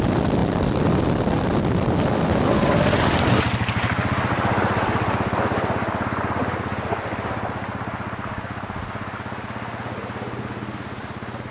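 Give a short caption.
Kawasaki KLR650's single-cylinder engine running while riding a dirt track, mixed with heavy wind rush on the camera.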